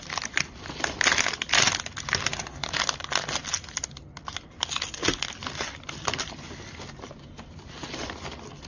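Plastic ice-cream bar wrapper crinkling and tearing as it is pulled open by hand, a dense run of crackles that thins out about six seconds in.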